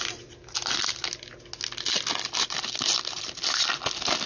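Foil wrapper of a Pokémon Evolutions booster pack crinkling in the hands as it is handled, in many quick irregular crackles, loudest about two and three seconds in.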